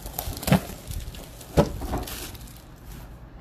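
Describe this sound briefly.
Cardboard trading-card boxes and plastic card holders being handled and set down on a table.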